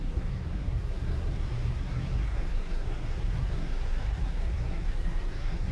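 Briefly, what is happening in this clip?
Street traffic running past: a steady rumble of car and motorbike engines.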